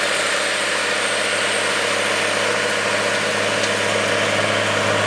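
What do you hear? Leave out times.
A TITAN STR-525 articulated four-wheel-drive tractor's 525-horsepower diesel engine running steadily under load while pulling a 50-foot soil finisher in seedbed tillage.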